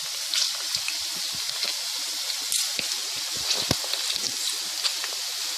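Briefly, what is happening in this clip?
Chicken skins deep-frying in hot oil, with a steady sizzle.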